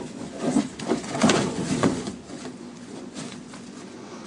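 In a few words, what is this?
substrate rustling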